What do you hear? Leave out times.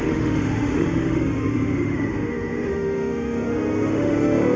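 2011 Aprilia Tuono V4 APRC's V4 engine on its stock exhaust, heard from the rider's seat over wind noise.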